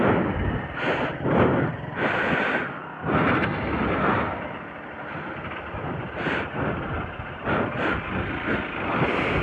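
Motorcycles running slowly on a gravel mountain road: an uneven rushing noise that swells and fades every second or so.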